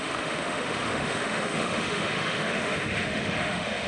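Airbus EC145 T2 twin-turbine helicopter hovering low and lifting off, its rotor noise and engines running steadily, with a thin high whine held over the whole sound.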